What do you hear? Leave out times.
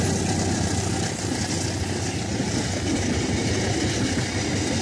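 A diesel-hauled train passing at speed.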